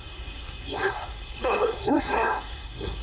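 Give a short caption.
Kangal guard dog barking an alert.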